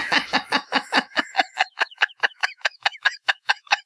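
A person laughing in a long run of quick, breathy "heh" pulses, about five a second, slowly tapering off.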